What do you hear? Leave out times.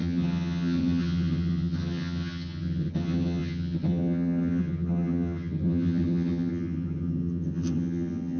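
Two-stroke mountain snowmobile engine running under load in deep powder.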